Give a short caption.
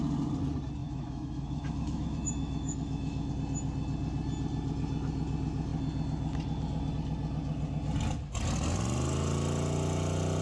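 Turbocharged LS V8 engine of an S10 pickup running steadily.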